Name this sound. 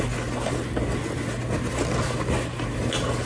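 chewing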